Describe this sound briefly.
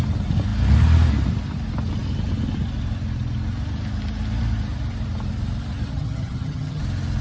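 Nissan minivan's engine running at low revs, its pitch rising and falling again and again as the van is driven slowly through snow.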